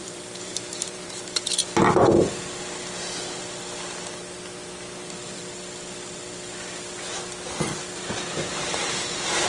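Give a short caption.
Small ticks and clicks of a screwdriver turning the terminal screws on a plastic extension-cord plug.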